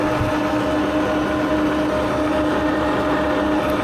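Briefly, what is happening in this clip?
Bridgeport Series I 2 HP milling machine head running, its motor and variable-speed spindle drive giving a steady hum with a constant tone.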